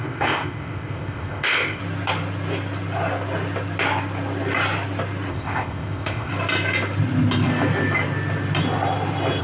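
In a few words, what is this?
spoon and pan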